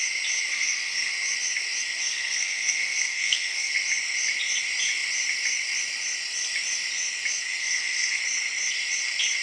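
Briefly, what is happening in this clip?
Night-time insect chorus in tropical forest: a steady shrill drone with a fast, evenly pulsing high trill above it, and scattered short sharp chirps.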